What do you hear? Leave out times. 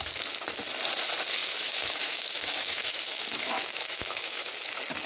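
Burger patties of minced meat frying in oil in a non-stick pan, a steady sizzle with fine crackling, and a few light knocks and scrapes as a spatula moves them.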